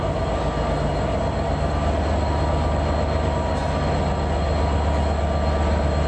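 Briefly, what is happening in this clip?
Locomotive-hauled passenger train, a Transport for Wales set of coaches, rolling slowly through the platform with a steady low hum and the run of its wheels.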